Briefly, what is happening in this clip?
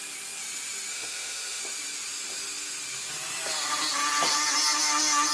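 Handheld rotary tool with a small drill bit drilling into the plug over a Mikuni carburetor's idle mixture screw.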